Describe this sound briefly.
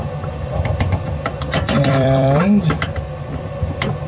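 Screwdriver turning a small terminal screw on a brass battery current shunt: irregular light metallic clicks and ticks as the bit works in the screw head.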